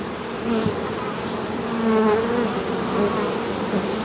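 Buzzing of many honeybees flying around. Individual bees pass close by, and their hum bends up and down in pitch.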